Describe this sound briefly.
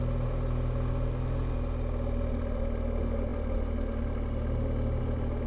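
BMW R1200GS LC's boxer-twin engine running under way at a steady pace.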